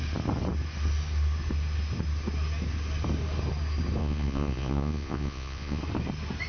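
Indian Railways passenger coach running along the track, heard from its open window: a steady low rumble from the wheels and running gear, wind buffeting the microphone, and irregular knocks and rattles from the wheels and coach.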